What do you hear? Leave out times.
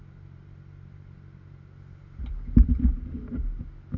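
Urban road traffic heard from a stationary bicycle at a junction: a steady hum of engines.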